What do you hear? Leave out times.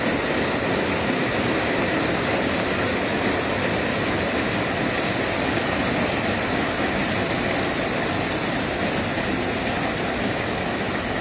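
Steady rain falling on leafy trees, an even hiss with no breaks.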